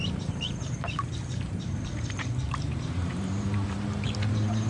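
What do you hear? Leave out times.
Ducklings peeping.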